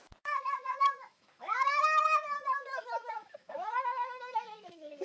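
A cat yowling: four drawn-out meows, the second the longest, each rising and then falling in pitch, the last sliding downward.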